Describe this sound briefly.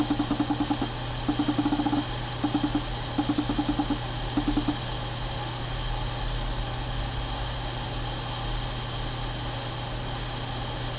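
Steady low electrical hum with a constant hiss.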